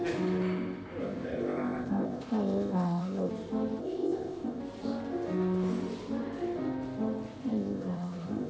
Newport, Isle of Wight, UK - cafe noise with piano
arts centre cafe, piano playing, conversation and crockery